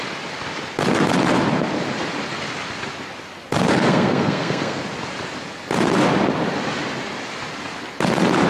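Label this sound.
fireworks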